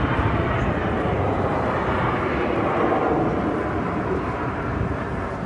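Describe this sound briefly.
Jet noise from the Snowbirds' CT-114 Tutor jets flying past: a loud rushing sound whose tone sweeps as the aircraft pass.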